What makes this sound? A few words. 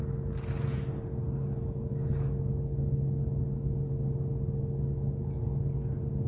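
room hum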